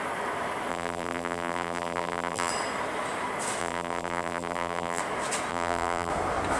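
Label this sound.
drill press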